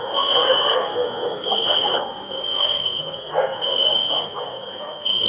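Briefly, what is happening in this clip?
Dogs barking on and off over a bed of crickets.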